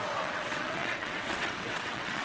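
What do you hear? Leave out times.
Ice hockey play in an indoor rink: skates scraping the ice and sticks and puck clacking, with indistinct spectator voices and shouts throughout.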